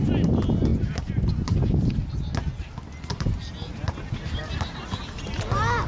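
Soccer balls being kicked on a grass field, a scattering of short sharp thuds, with voices of children and adults in the background that rise just after the start and again near the end.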